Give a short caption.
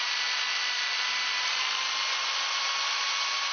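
Electric drill running steadily with a twist bit boring a hole through a strip of timber, with a steady whine over the drilling noise.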